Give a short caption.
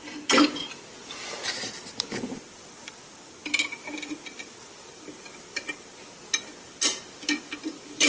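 Small pressed-steel toy parts being handled and pressed together with a small screw clamp: light metallic clicks, taps and scrapes of a steel pin and bracket.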